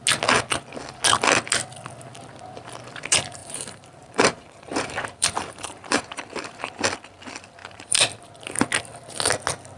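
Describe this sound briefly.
Close-miked mukbang eating: a person chewing and crunching a mouthful of rice and fried katla fish eaten by hand, with irregular sharp clicks and crackles of the mouth and food throughout.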